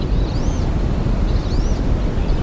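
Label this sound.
wood duck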